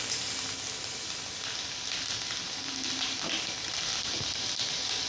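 Maggi noodles with prawns and vegetables sizzling in a hot pan, a steady frying hiss, with scattered light clicks and taps of a spatula stirring the pan.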